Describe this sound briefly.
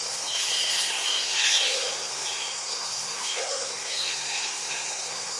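Outdoor ambience: a steady high hiss.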